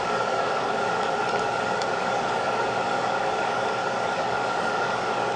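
Small electric blower running steadily, a constant whirring hum over rushing air, as it forces air into the glowing embers of a burning stump.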